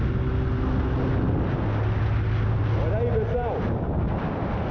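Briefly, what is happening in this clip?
160 cc motorcycle engine accelerating hard through the gears.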